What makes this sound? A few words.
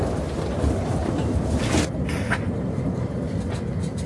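wind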